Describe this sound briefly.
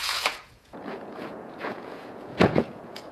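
Crunching, crackling frost and ice as a frozen, frost-covered rack of beef ribs is worked and pulled apart by hand, in repeated rasping scrapes.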